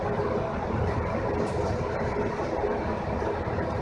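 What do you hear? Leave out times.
Cabin running noise of a BART Oakland Airport Connector car, a cable-hauled people mover, moving along its elevated guideway: a steady rumble with a faint hum.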